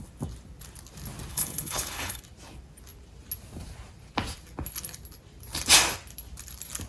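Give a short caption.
A Labrador puppy mouthing and tugging at a knotted sock on a fabric cushion: faint rustling and chewing with a few light clicks and clinks.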